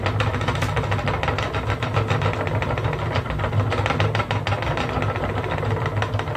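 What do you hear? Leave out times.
Wooden spinning wheel running steadily under the treadle, its flyer and bobbin whirring with a fast, even clatter as yarn is spun.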